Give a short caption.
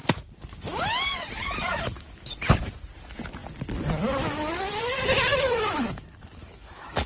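Nylon door zipper of a Gazelle T4 pop-up tent being unzipped in two long pulls, its pitch rising and falling with each pull.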